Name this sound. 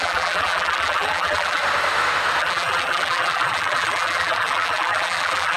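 motorcycle engine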